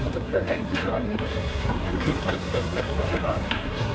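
Street ambience: a steady low rumble of road traffic with voices in the background, and a few light clinks of a metal spoon against ceramic plates.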